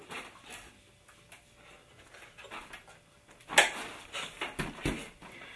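Knocks and thumps from a child working a home gymnastics training bar: a sharp knock about three and a half seconds in, then two dull thuds about a second later, as of landing on the folding mat.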